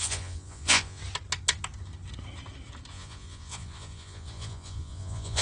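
A few light metallic clicks and clinks from a socket and extension being spun by hand to undo the hex-head screws of a throttle body, over a steady low rumble.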